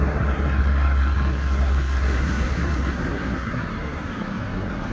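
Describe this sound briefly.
Diesel engine of a motor cargo barge passing close by.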